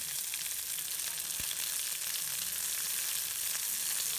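Sliced onions and curry leaves sizzling steadily in hot oil in a kadai, being sautéed with salt to soften them.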